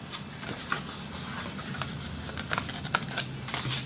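Red cardstock being handled and folded by hand: irregular light paper rustles, scrapes and small taps as the creased card is pressed flat on a wooden tabletop, over a steady low hum.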